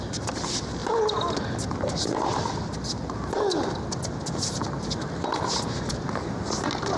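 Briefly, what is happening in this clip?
A long tennis rally.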